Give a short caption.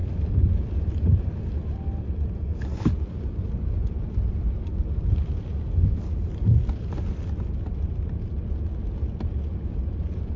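Wind buffeting the phone's microphone: a steady low rumble with frequent irregular gusty thumps.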